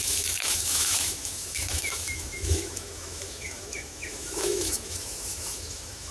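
A dove cooing softly three times, with a few faint small-bird chirps. A sharp light click about half a second in and a few softer ones, from rustling vegetation or handling.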